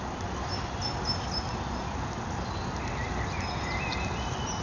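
Outdoor ambience: birds chirping in short high notes, busier in the second half, over a steady low background rumble.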